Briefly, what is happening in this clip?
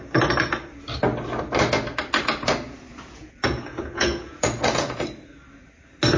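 Metal gas burner caps and burner parts being set back onto a glass-top gas hob, clinking and knocking against the burner heads and the glass.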